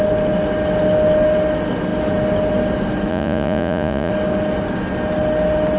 Newington Rd, Newcastle upon Tyne, UK - Industrial units
Walking Festival of Sound
13 October 2019
Industiral units, electrical noise/hum, 3 in a row.
England, United Kingdom, 13 October 2019